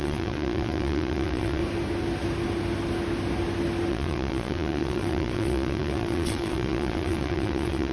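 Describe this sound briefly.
Electrolux tumble dryer running with a duvet tumbling in its drum: a steady hum with a constant low tone, and an occasional faint tick.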